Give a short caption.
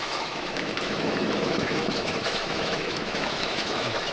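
Hand food preparation: water trickling and splashing as rice is rinsed in a bamboo basket, and a cleaver cutting cabbage, with many scattered clicks and knocks over a steady hiss.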